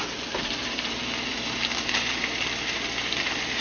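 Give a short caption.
Sausage and cream cheese sizzling steadily in a frying pan, with scattered crackles.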